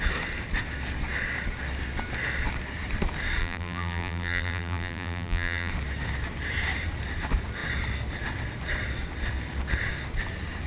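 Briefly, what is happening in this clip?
Muffled movement of a runner on a dirt course, picked up by a chest-mounted GoPro.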